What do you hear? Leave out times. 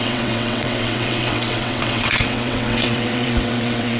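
Hamilton Beach microwave oven running: a steady electrical hum. A few faint clicks.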